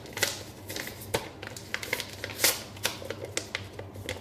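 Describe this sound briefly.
Paper rustling and crinkling as an envelope is opened and a letter is taken out and unfolded by hand, in quick irregular crackles and rustles.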